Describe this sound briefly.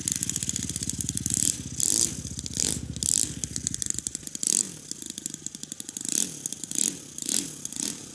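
ENYA R155-4C four-stroke model aircraft engine running on an RC plane.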